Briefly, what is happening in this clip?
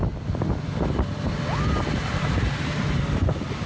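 Snowmobile engine running steadily as it tows an inflatable banana boat, under the rough rumble and frequent knocks of the boat sliding and bumping over snow and ice.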